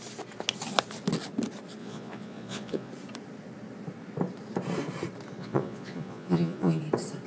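Scattered light taps and clicks as a toddler handles a ceramic mug on a kitchen counter.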